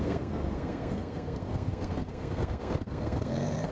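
Honda X-ADV 2021's 745 cc parallel-twin engine pulling hard while riding off-road, over a steady rushing noise. The revs climb in a rising pitch near the end.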